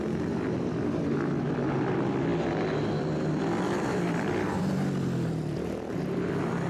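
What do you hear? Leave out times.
Speedway motorcycle engine running at high revs, its pitch rising and falling again and again as the throttle is worked.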